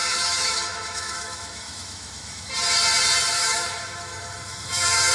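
Norfolk Southern AC44C6M diesel locomotive's air horn blowing a chord for the road crossing. It comes in loud blasts: one at the start, one about two and a half seconds in and another from about four and a half seconds in, softer between them. A low rumble from the approaching train runs underneath.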